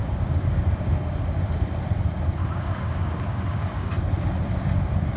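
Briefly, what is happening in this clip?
Combine harvester running steadily while harvesting, an even low drone of its engine and threshing machinery with a hiss above it.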